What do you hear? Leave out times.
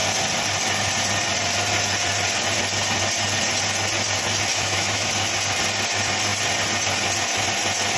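Wood lathe running at a steady speed: a constant motor hum with several steady tones and an even mechanical noise, unchanging throughout.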